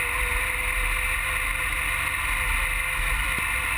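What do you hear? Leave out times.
Triumph Tiger Explorer's three-cylinder engine running steadily while riding, its pitch wavering a little as the throttle changes, under a constant low wind rumble on the microphone.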